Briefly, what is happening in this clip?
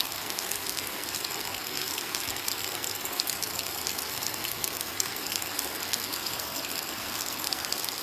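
Heavy rain falling steadily onto puddled ground, with many small drop splashes.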